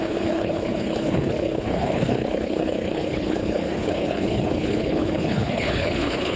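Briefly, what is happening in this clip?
Go-kart engine running at speed, heard close up from on board. Its pitch rises and falls with the throttle through corners and along straights.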